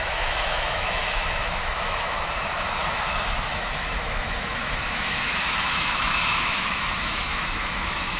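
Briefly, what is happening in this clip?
Airbus A320's CFM56 jet engines at taxi power as the airliner taxis past.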